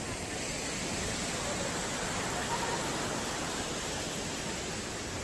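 Mountain stream rushing and tumbling over boulders: a steady, even wash of water noise.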